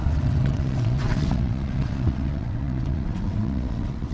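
A motor vehicle's engine running close by: a low steady hum whose pitch rises near the end.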